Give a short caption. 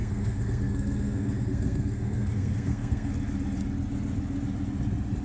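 1972 Chevrolet El Camino SS's 454 big-block V8 idling steadily through its exhaust.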